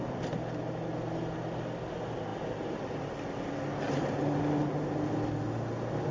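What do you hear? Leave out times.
Car engines and tyre-and-road noise heard from inside a car following a Nissan GT-R down a mountain road.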